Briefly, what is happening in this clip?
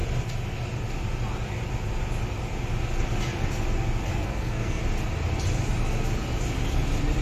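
Inside an MTR Kwun Tong Line M-Train car (A213), a steady heavy rumble of the train running on the rails.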